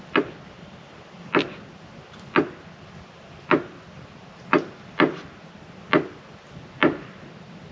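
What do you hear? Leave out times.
Kitchen knife slicing avocado on a wooden cutting board.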